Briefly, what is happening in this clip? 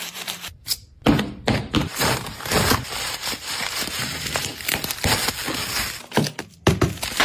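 Hands opening a tape-wrapped plastic parcel: crackling and crinkling of the packaging with tape peeling and tearing, broken by sharp clicks and taps.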